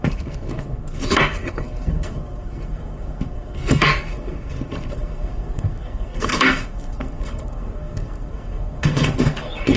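Kitchen knife cutting apple on a wooden cutting board: three sharp knocks of the blade striking the board, about two and a half seconds apart, then lighter clatter near the end.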